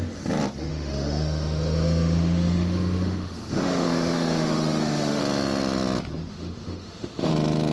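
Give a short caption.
Semi-truck diesel engine pulling through the gears.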